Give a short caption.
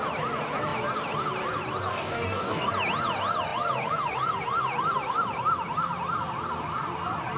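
Police escort vehicle's siren sounding a fast rising-and-falling yelp as it drives past.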